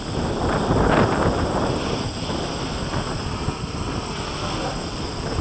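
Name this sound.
wind and quadcopter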